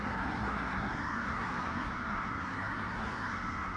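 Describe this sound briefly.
Road traffic on a multi-lane road: a steady hiss of cars and tyres driving past, with one vehicle passing closer and louder.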